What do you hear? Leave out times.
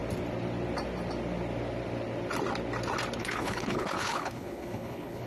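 Electric fan running with a steady motor hum, interrupted by several short, louder noises.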